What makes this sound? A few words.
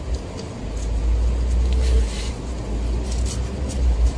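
hand handling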